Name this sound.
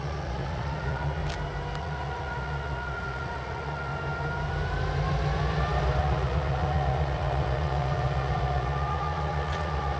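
diesel locomotive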